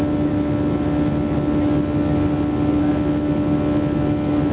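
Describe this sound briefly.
Boeing 737-800's CFM56-7B turbofan engines during the climb after take-off, heard inside the cabin over the wing: a steady drone with a strong hum and several fainter held tones above a rushing noise.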